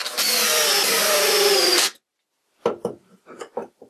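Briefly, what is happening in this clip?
Cordless drill/driver driving a screw into wood: two short trigger bursts.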